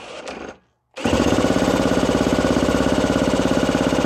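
Vintage Homelite C7 chainsaw's 80 cc two-stroke engine being spun over by a power tool through a one-way-bearing starter, starting abruptly about a second in. It makes a loud, steady drone with an even beat of about fifteen pulses a second, as in a first start attempt on a saw that has sat for years.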